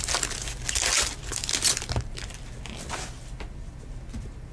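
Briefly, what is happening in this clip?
Trading card pack wrappers being torn open and crinkled while the cards are handled, in short irregular rustling bursts over a faint steady low hum.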